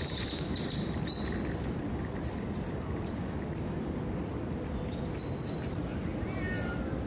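Outdoor ambience: a steady background hiss with small birds giving short, high chirps several times and a faint falling call near the end.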